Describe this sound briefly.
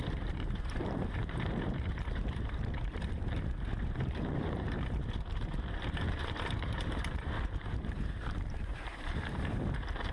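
Mountain bike riding fast down a dirt trail: wind rushing over the microphone, tyres rumbling on the ground and the bike rattling and knocking over rough spots.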